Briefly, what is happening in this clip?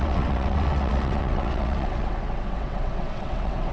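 MAN NL313 A21 city bus's diesel engine running as the bus drives, heard on board.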